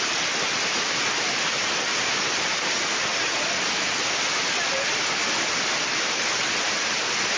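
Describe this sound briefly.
Torrential rain falling steadily on corrugated tin roofs and wet ground, with water pouring off the eaves.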